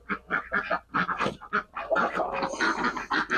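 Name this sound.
duck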